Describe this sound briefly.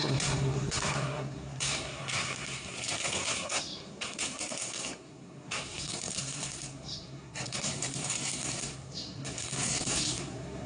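Electric arc welding on a cracked engine exhaust manifold.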